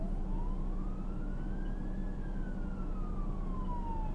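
Emergency vehicle siren on a slow wail, rising in pitch for about two seconds, then falling slowly.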